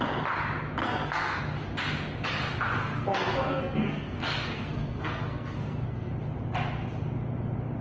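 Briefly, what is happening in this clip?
Table tennis rallies: the ball clicking off paddles and the table in quick runs of strokes, with short pauses between points, over a steady low hum.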